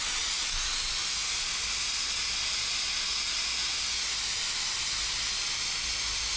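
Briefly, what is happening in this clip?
Leftover LPG venting from the valve of an upside-down Gaspol gas cylinder: a loud, steady hiss of liquid gas spraying out and flashing into a white cloud.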